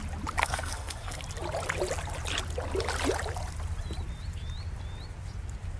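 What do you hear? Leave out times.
Kayak paddling: the paddle blades dip and splash, and water drips off them, stroke after stroke.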